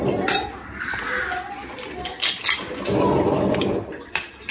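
A knife blade tapping an eggshell to crack it, several sharp clicks spread over a few seconds, with a soft noise as the shell is pulled apart over the bowl of bean paste.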